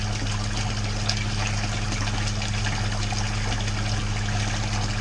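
Steady splashing of water pouring from pipe outlets into a pool pond, over a constant low hum.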